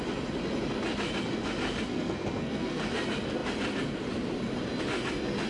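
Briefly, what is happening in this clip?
Freight train's boxcars rolling past: a steady rumble of steel wheels on rail, with a repeated clickety-clack of wheels crossing rail joints.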